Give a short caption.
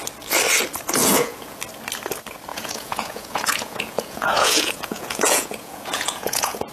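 Close-miked eating sounds: a person bites into a roasted chicken leg dressed with mustard sauce and chews it, with wet, smacking bites and tearing of skin and meat. There are about seven loud bites spread irregularly through, with softer chewing between.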